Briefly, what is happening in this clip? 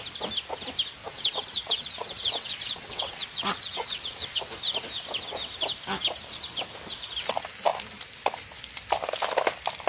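Chickens clucking.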